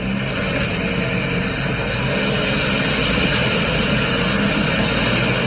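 Car engine and road noise heard from inside the cabin while driving, a steady low hum.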